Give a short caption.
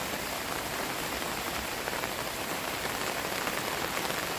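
Heavy rain falling steadily onto floodwater, a dense, even hiss of countless drops on the water's surface.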